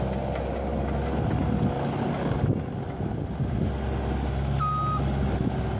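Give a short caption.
Bobcat T250 tracked skid steer's Kubota V3300 four-cylinder turbo diesel running steadily as the machine drives on gravel.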